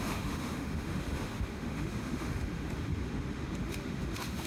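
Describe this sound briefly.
Wind buffeting the microphone, a steady low rumble.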